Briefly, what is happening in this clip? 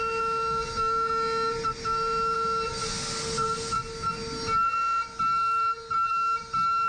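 Datron M8Cube high-speed spindle driving an end mill through aluminium: a loud, steady cutting whine made of several fixed high tones.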